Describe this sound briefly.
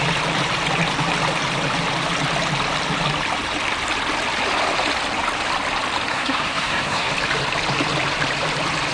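Spring-fed forest stream running steadily over stones, with water scooped from it and poured into a plastic canister now and then.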